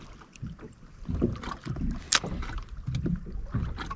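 Small waves lapping and slapping against a plastic sit-on-top kayak hull in uneven surges, with wind buffeting the microphone. A single sharp click stands out about two and a half seconds in.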